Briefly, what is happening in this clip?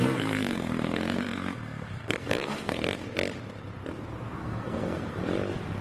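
Sidecar-cross motorcycle engines revving hard and easing off as the outfits ride the dirt track, the pitch rising and falling over and over, with a few sharp knocks along the way.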